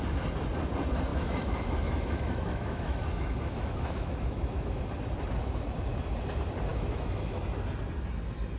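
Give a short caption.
Norfolk Southern mixed freight train passing, its covered hoppers and tank cars rolling by on the rails with a steady noise of wheels on track.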